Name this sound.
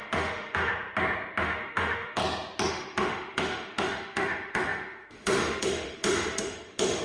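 hammer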